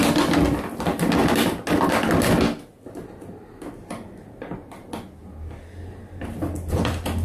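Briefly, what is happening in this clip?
Rapid clicking and clattering as kitchen utensils and containers are handled on a table.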